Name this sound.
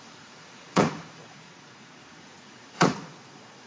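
shoe impact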